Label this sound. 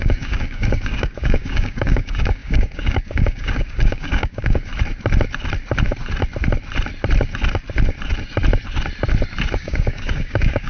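running footsteps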